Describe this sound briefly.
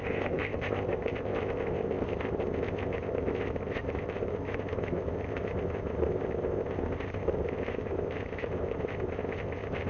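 Steady riding noise from a camera on a moving bicycle: wind and tyre noise on wet pavement, with many small ticks throughout.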